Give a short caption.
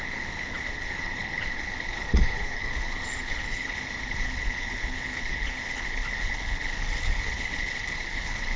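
Steady chorus of crickets, an unbroken high trill, over a low rumble.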